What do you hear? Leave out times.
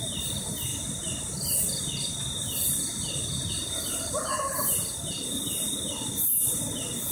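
Cicada and night insects calling.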